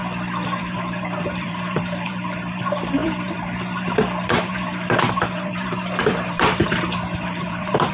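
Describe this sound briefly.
Wooden fingerboard with bearing wheels clacking sharply and irregularly as it is popped off a tabletop and lands on and against a square metal rail during repeated kickflip 50-50 attempts. Under the clacks runs a steady low hum with a faint water trickle from an aquarium filter.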